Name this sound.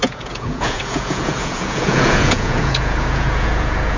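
car engine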